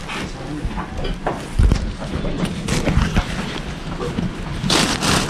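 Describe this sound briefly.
Clear plastic bag rustling and crinkling as it is handled and filled with stuffed toys, with irregular small crackles throughout.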